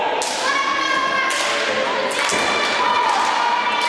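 Three heavy thuds on a wrestling ring's canvas, about a second apart, as a wrestler moves across the mat. Spectators' voices carry over them.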